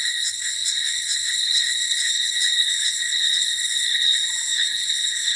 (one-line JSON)
{"title": "金龍山曙光, Yuchi Township - In the woods", "date": "2016-05-18 05:28:00", "description": "In the woods, Bird sounds, Cicada sounds\nZoom H2n MS+XY", "latitude": "23.90", "longitude": "120.91", "altitude": "771", "timezone": "Asia/Taipei"}